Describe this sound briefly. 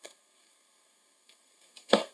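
Scattered light clicks and ticks of a small hook and rubber loom bands against a plastic loom board's pegs as the bands are worked off the pegs by hand.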